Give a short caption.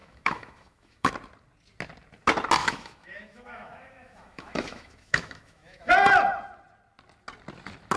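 Frontenis rally.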